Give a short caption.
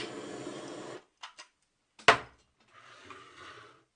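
Handheld butane torch on a gas canister, lit with a sharp click and burning with a steady rushing hiss as its flame is played over a small metal cover plate to burn off grease.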